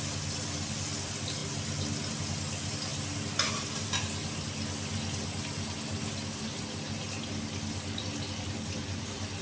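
Steady kitchen background hiss with a low hum underneath, and two light clicks about three and four seconds in.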